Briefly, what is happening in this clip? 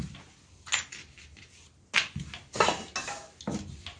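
Wooden rolling pin rolling out a thick disc of stiff dough on a wooden chopping board: a soft rub broken by irregular sharp clicks and knocks, about eight of them.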